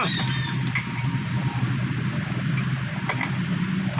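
Wrench and metal parts clinking against the rocker arms and valve adjusters of a Mitsubishi 8DC11 diesel engine as the valve clearances are set during a tune-up: a few sharp, separate metallic taps over a steady low hum.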